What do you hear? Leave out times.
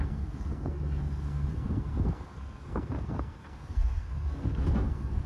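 Catamaran under way: a low drone from its motor, with wind buffeting the microphone and water slapping and splashing against the hulls a few times.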